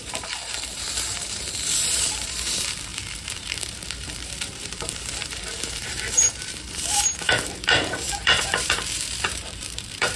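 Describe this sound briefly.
Dosa batter sizzling on a hot tawa, a steady frying hiss with an occasional sharp knock.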